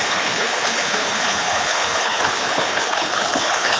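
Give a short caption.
Motor-driven wood lathe running, a steady, even mechanical noise with no break.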